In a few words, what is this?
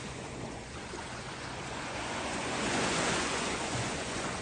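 ocean waves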